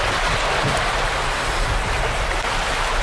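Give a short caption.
Gentle water lapping and splashing at the surface, with a faint, steady low hum underneath.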